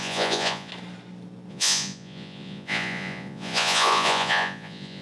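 Clicks, clacks and rustles of an AR-style rifle and nylon tactical gear being handled during a dry-fire drill, with one sharp metallic click about two seconds in. A steady low hum runs underneath.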